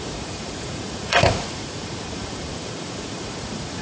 A mechanical push button of my preamp that i like, made of plastic. More in the pack.
Recorded in mono with h5+sgh6.
press, real, short, switch